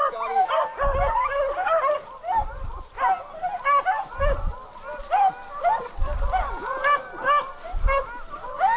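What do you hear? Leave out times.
A pack of beagles baying on a rabbit's track, many voices overlapping without a break.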